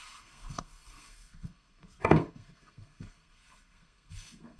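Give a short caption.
Hands brushing and sliding over a thin sheet of rolled-out dough and the cloth beneath it, in soft strokes.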